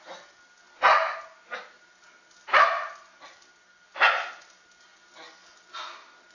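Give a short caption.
Shetland sheepdog barking at her own image on the TV.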